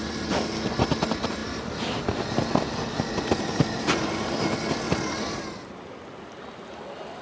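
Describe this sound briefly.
An electric RC scale crawler drives over crusted snow and ice: a whining motor and gears, with many crackling clicks from the tyres.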